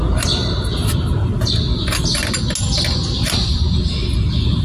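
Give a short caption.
A 19 mm wrench clicking and clinking on the nuts of a newly fitted fuel feed pump as it is tightened, a string of irregular sharp metal clicks over a steady low background rumble.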